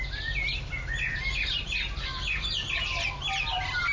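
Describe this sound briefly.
Wild birds singing and chirping, several at once, in a near-continuous chorus of high trills and tweets.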